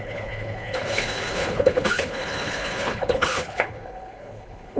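DNP dye-sublimation photo printer running as it finishes a print and feeds it out: a motor whir over a steady hum, getting louder partway in, with a quick run of clicks in the middle.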